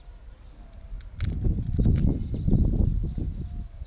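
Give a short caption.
Polythene nursery bag of a potted sapling crackling and rustling in short clicks as it is slit with a blade and worked off the root ball. Two stretches of low rumble come through.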